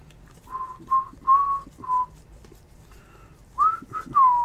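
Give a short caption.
A person whistling a short tune: four brief notes at about the same pitch.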